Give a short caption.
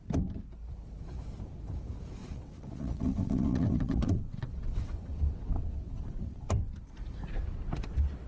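Hands fumbling with a G.Skill memory stick and pressing it into a motherboard slot inside a desktop PC case: close rubbing and handling noise with scattered plastic clicks and knocks as the module is fitted and seated.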